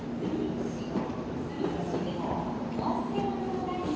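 Electric commuter train at a station platform: a steady hum under continuous station noise, with a brief higher tone in the second half.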